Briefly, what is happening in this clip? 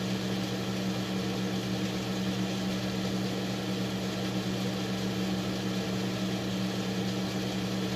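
Metal lathe running steadily, its motor and gearing giving a constant hum as the chuck spins a small workpiece being turned down.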